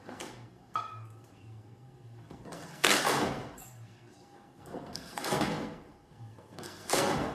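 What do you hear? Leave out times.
Caracal biting and tearing at a cardboard box.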